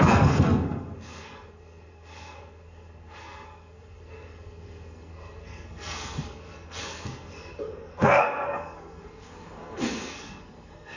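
Heavily loaded barbell set down onto lifting blocks during block pulls: a loud thud of the plates about half a second in and another near eight and a half seconds in, with a smaller one soon after. Between them, heavy breathing and sharp exhales between reps.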